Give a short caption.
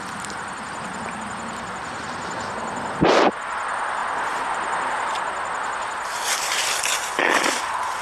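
Alpacas right up against the microphone: several short, noisy bursts close to it.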